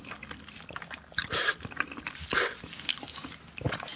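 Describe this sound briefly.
Close-miked chewing of spicy tteokbokki, chewy rice cakes in thick sauce.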